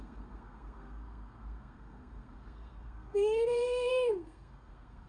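A single drawn-out, high vocal sound like a whine or sung note, held for about a second a little past the middle and dropping in pitch as it ends. Before it there is only faint low room noise.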